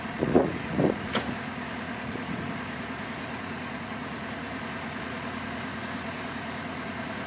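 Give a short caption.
JCB skid-steer loader's engine running steadily while holding a loaded Bagster bag of wooden posts up on its pallet forks.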